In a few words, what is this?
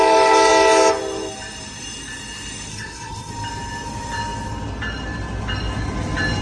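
freight train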